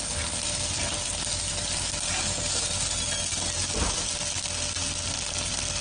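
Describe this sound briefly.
Masala-coated chicken drumsticks sizzling and crackling on a wire grill rack over an open gas-burner flame, with the steady hiss of the burner under scattered small crackles.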